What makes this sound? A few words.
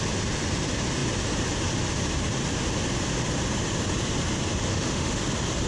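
river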